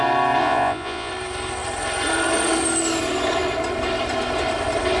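Truck's chrome trumpet air horn sounding a steady chord of several notes, cutting off about a second in. Then steady vehicle running noise.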